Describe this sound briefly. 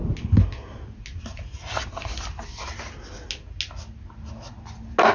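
Handling sounds of an empty cardboard perfume box being lifted off a kitchen scale and of a perfume bottle and its metal cap on a tabletop.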